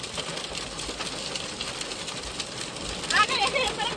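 Hail and heavy rain pelting the car's roof and windscreen, heard from inside the car as a dense, steady patter of small hits. Near the end, a voice briefly rises and falls.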